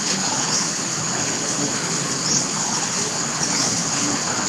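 A steady high-pitched insect chorus, with a few short rising chirps over faint background noise.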